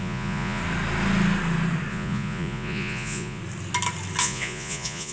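Spices sizzling in hot oil in a pressure cooker, with a low steady hum under it in the first half. Sharp metallic clinks of utensils against the pot start about four seconds in.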